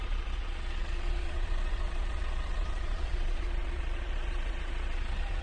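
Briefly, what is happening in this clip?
Low, steady vehicle idling hum.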